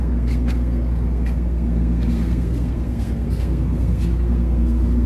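Steady low drone of a large motor ship's engines, with a few steady hum tones above it and faint scattered knocks.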